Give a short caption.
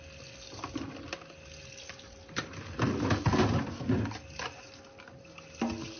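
Kitchen tap running into a stainless steel sink as dishes are washed by hand.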